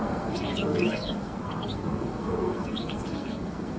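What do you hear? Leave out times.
Goldfinches chirping: short, high twittering calls at irregular intervals, over a steady low background noise.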